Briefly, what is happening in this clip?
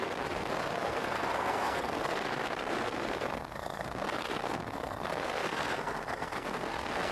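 Go-kart engine running hard through a lap, heard from the seat, its pitch rising and falling with the throttle through the corners.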